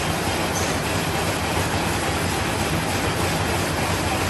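Oyang B220 high-speed SOS paper bag making machine running at production speed of 220 bags a minute: a steady mechanical clatter with a regular beat of a few strokes a second.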